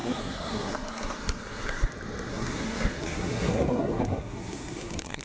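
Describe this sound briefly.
Wind buffeting the microphone over a low rumble of surf, with a few sharp clicks.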